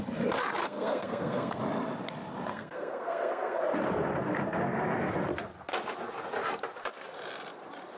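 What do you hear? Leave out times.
Skateboard wheels rolling over skatepark ramps, in several spells, broken by many sharp clacks of the board hitting the ramp and ground.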